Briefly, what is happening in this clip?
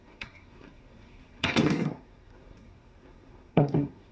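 Plantain chips crunching in about six separate bursts as they are eaten and handled in glass dishes.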